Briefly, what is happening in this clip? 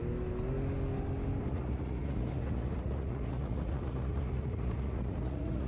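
Can-Am off-road vehicle engine running hard through mud and standing water, revving up and down repeatedly as the throttle is worked, with spray and splashing under the engine noise.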